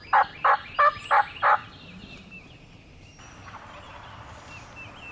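A series of about seven turkey yelps, loud and evenly spaced about three a second, that stop about one and a half seconds in. Faint chirps from small birds follow.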